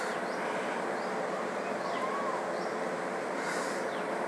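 Steady background hiss with a low hum, with a few faint short high chirps and brief soft puffs of hiss now and then.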